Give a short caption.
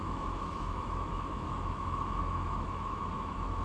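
City street ambience.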